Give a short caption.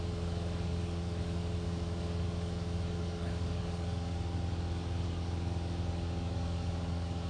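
Cessna single-engine piston aircraft's engine and propeller droning steadily, heard inside the cabin in flight.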